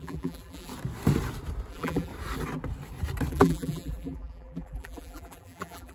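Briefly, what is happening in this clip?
Cardboard boxes and a paper instruction manual being handled and moved: rustling and scraping with irregular taps and knocks.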